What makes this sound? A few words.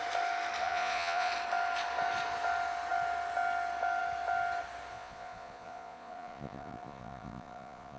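crossing bell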